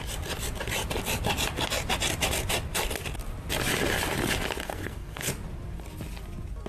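Scissors snipping through a paper bag in a quick run of crisp cuts, followed by a stretch of paper rustling and crinkling as a hand reaches into the bag, with one sharp crackle shortly after.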